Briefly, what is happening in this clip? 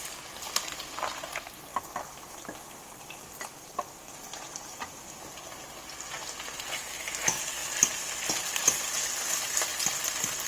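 Lion's mane mushroom crumble sizzling in a stainless steel skillet with onions and peppers as it is broken up and stirred, the metal utensil clicking and scraping against the pan. The sizzle grows louder part way through.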